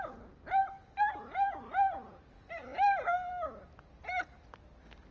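Beagle barking and baying: a quick run of about ten high-pitched yelps, each rising and falling in pitch, grouped in twos and threes, with a last single bark about four seconds in. It is calling at a cat.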